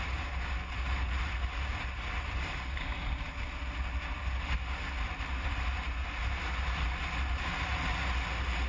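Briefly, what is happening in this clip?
Kawasaki KLR 650 dual-sport motorcycle's single-cylinder engine running steadily at cruising speed, with wind rumbling on the microphone.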